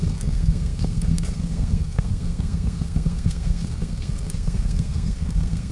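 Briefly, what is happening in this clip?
Wood fire crackling in a fireplace, irregular sharp pops and ticks over a steady low rumble, mixed with falling rain.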